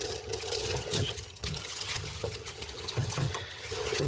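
Cardboard packaging being handled: rustling and scraping as a white cardboard insert is slid and lifted out of a box with a molded paper-pulp tray, with a few soft knocks.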